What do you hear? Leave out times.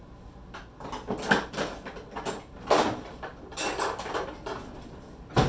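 Kitchen cupboards and drawers being opened and shut, with utensils rattling.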